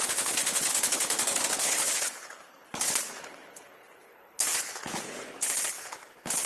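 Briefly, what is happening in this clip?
Fully automatic fire from an HK MP5K-style submachine gun: long strings of rapid shots with only brief breaks.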